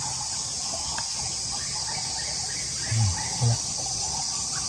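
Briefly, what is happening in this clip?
Steady high-pitched chorus of crickets and other insects.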